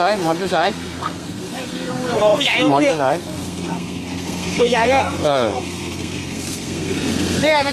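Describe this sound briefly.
Voices talking in short stretches over the steady low hum of an idling engine.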